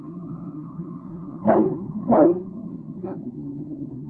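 A dog barking twice, about half a second apart, over a steady low background drone.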